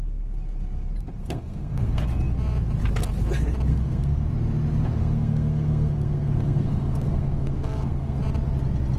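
Heavy diesel truck engines running, from inside a truck cab while a Hino concrete mixer truck passes close by. A steady low engine hum comes up about one and a half seconds in and holds, with a few light rattles and clicks.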